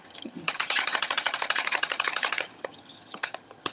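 Posca paint marker being shaken for about two seconds, its mixing ball rattling inside in a fast, even run of clicks. A few light clicks and taps come before and after it.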